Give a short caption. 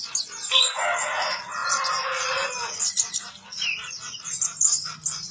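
Caged kolibri ninja sunbird giving a rapid, high, chattering call (cetrekan) throughout.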